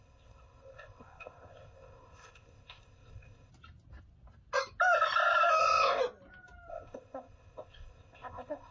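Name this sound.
rooster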